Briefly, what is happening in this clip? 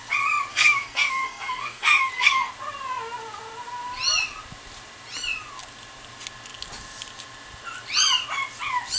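Many short, high-pitched cries of young pets, whining and squeaking, mostly falling in pitch and sometimes overlapping, in clusters with brief lulls. A steady low electrical hum runs underneath.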